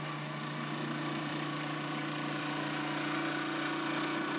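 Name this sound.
flour sifter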